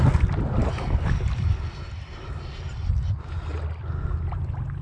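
Wind buffeting the microphone as a steady low rumble, with a few faint ticks over it.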